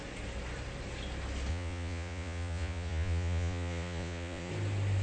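Aquarium aeration running: a steady electric hum under bubbling water, with a low rumble that swells a few times.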